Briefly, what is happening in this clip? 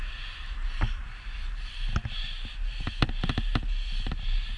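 Wind rumbling on a helmet camera's microphone as a bicycle is ridden along a road.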